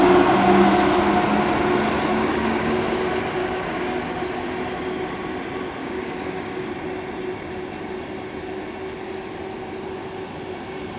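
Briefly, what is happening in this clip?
PKP EP07 electric locomotive accelerating away with a passenger train, its traction motors giving a whine that slowly rises in pitch.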